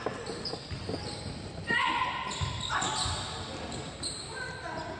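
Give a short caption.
Futsal players shouting and calling to each other in bursts, with sharp thuds of the ball being kicked and bouncing on the hard court, in a large covered hall.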